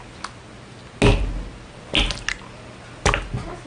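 A blob of black slime dropped onto a wooden tabletop, landing three times about a second apart, each a sharp slap.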